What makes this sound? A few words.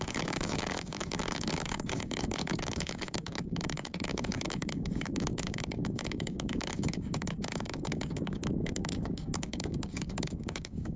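firecrackers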